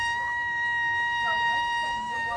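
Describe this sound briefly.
A green leaf blown as a whistle against the lips, sounding one long, steady, high note.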